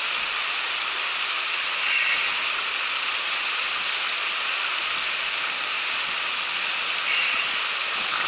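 Shallow, rocky river running over stones: a steady rush of flowing water, with a brief louder blip about two seconds in.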